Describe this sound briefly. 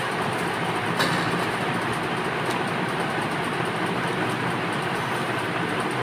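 Steady background noise, an even hiss and hum, with a few faint clicks and one sharp click late on.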